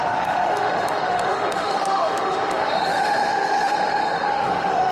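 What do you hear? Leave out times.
Live sound of a basketball game in a gym: a basketball bouncing on the hardwood court, sneakers squeaking in short high chirps, and players' and onlookers' voices, all echoing in the large hall.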